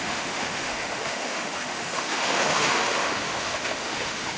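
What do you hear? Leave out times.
Small waves of shallow sea water lapping and splashing against a concrete seawall and the rocks at its foot, coming in gentle surges.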